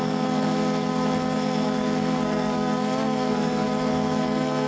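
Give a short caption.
DJI Phantom 2 quadcopter's four brushless motors and propellers whining steadily, heard from the drone's own onboard camera.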